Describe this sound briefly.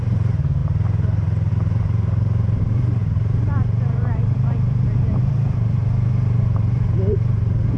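Yamaha YZF-R3's parallel-twin engine running at a steady riding speed, under wind noise and a rough low rumble from the gravel road surface.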